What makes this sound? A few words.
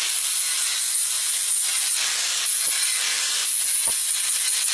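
grinder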